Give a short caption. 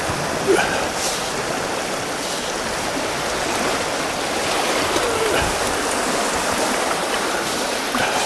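Steady rush of the Upper Columbia River's current flowing past the shore.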